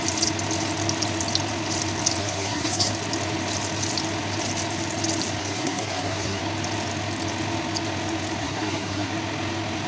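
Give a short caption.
Breaded eggplant slices sizzling and crackling in hot oil in a frying pan.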